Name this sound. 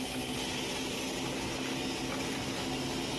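background hum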